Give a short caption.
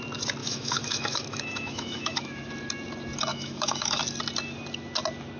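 Hand digging and scraping through dry sand.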